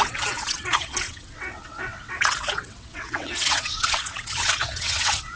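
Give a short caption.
Shallow muddy water splashing and trickling in irregular bursts as hands work through a split-bamboo fish trap and lift it out dripping.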